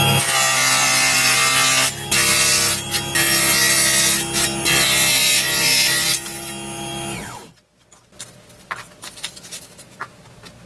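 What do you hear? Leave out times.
Small table saw cutting a thin strip of hardwood.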